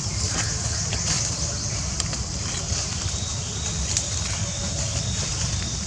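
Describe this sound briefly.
Outdoor forest ambience: a steady high-pitched hiss.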